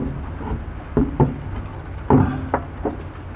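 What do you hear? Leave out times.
Irregular sharp knocks and clicks as the metal housing of a car starter motor is handled and fitted together on a wooden board, about seven in all.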